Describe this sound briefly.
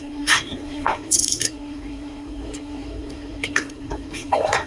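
Scattered light taps, clicks and a brief rustle of hands and a utility knife working protective film onto a wooden bench top, over a steady low hum.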